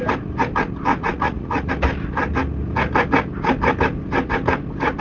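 Coconut being grated by hand on a kudkuran, a wooden bench with a serrated metal blade: a rhythmic rasping scrape, about four strokes a second, with a few brief pauses.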